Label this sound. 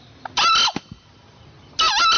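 junglefowl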